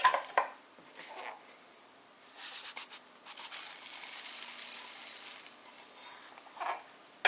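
Chopped peanuts poured from a bowl onto sliced jujubes in a glass mixing bowl, making a pattering rush of falling pieces through the middle. There are clinks of dishware in the first second and a louder clink near the end.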